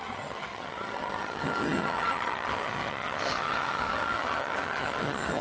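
Stadium crowd noise swelling about a second in and holding steady, with faint distant voices and a single brief knock.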